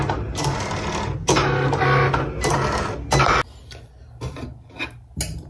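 Cricut cutting machine running as its motors drive the blade carriage and mat, cutting iron-on vinyl, with a sharp click just before three and a half seconds in. The machine sound then cuts off abruptly, leaving only faint small sounds and a short hiss near the end.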